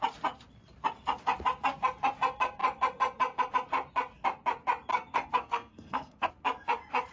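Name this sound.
chicken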